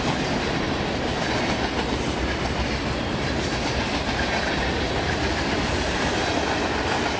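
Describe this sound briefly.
Freight train's boxcars and tank cars rolling past at close range: a loud, steady rumble of wheels on rail, with the clickety-clack of wheels passing over the rail joints.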